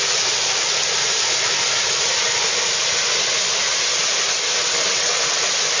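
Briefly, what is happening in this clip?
Rail ballast plow's steel blade scraping and pushing crushed-rock ballast along the track as the car moves, a steady loud rushing hiss of grinding stone.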